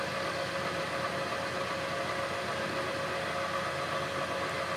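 Chester Cub 630 centre lathe running steadily under power with its three-jaw chuck spinning, a constant whine over the motor and gear noise, while the tool takes a careful facing cut.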